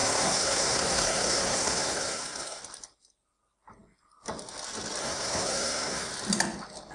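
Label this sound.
sewing machine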